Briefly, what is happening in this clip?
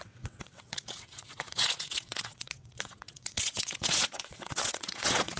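Foil trading card pack wrapper being torn open and crinkled by hand.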